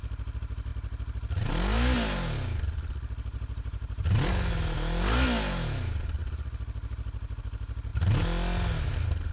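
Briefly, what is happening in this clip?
Kawasaki ER-6n's 649 cc parallel-twin engine idling on the stand and being revved in repeated throttle blips, each rising and falling back to idle, through what looks like its original underbelly exhaust.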